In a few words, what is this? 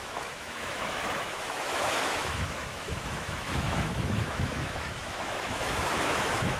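waves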